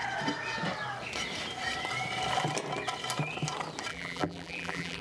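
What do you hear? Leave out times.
Wooden spoon stirring crisp chicharrón pieces into salsa in a clay cazuela, with small clicks and scrapes as more pieces are crumbled in. High chirping animal calls run underneath throughout.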